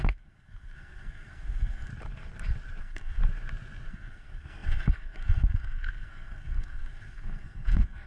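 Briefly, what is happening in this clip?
Mountain bike descending a gravel trail at speed: a steady rumble of tyres on loose gravel with wind on the microphone. Frequent sharp knocks and rattles come from the bike as it hits bumps.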